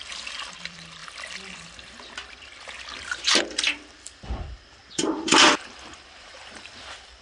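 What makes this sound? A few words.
pouring water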